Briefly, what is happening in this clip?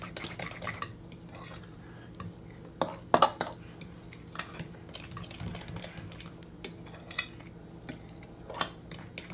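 A metal spoon stirring in a bowl of cake batter, with irregular clinks and taps against the bowl as flour is worked little by little into beaten eggs, sugar and oil.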